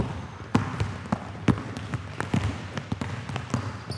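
Several basketballs being dribbled on a hardwood gym floor: irregular, overlapping bounces, a few a second.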